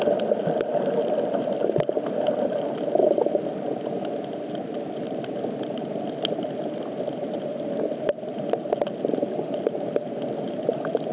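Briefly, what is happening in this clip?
Underwater ambience picked up by a diver's camera: a steady low rumble with scattered clicks and crackles.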